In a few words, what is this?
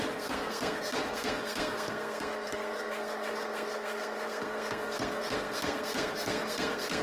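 power hammer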